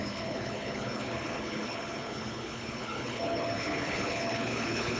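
Electric box fan running: a steady rush of moving air with a faint steady whine, growing a little louder about four seconds in.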